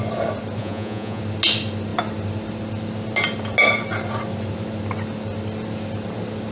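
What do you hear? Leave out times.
Metal spoon scraping and clinking against a glass baking dish while peach slices in syrup are spread over the batter.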